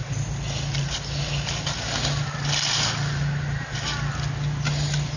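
Dry leaf litter rustling briefly about two and a half seconds in as a macaque forages, over a faint steady low hum, with a few faint chirping calls.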